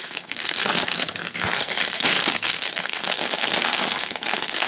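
Foil blind-bag pouch crinkling and crackling continuously as hands crumple it and pull it open.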